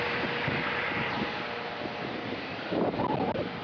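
Helicopter's engine and rotor running loud and steady as it hovers and lifts away. About three seconds in there is a brief louder burst.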